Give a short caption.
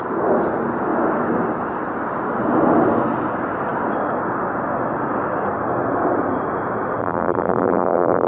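McDonnell Douglas MD-11F's three Pratt & Whitney PW4460 turbofans at takeoff thrust as the jet climbs out.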